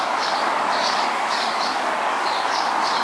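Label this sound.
bird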